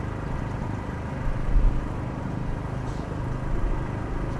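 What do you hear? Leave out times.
Street road works: an engine idling with a steady hum.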